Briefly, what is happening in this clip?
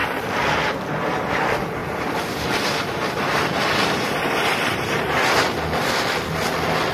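Chakri (ground spinner firecracker) whirling on the ground, with a continuous fizzing hiss as it sprays sparks. The hiss starts right as it catches and stays steady throughout.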